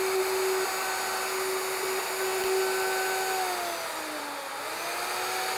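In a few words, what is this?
router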